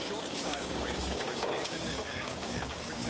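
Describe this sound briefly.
Loud rushing wind and water noise from an AC75 foiling monohull racing at speed.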